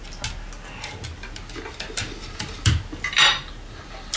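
Soft clicks of chewing, then a metal fork clinking as it is set down, a sharp ringing clink about three and a half seconds in, the loudest sound.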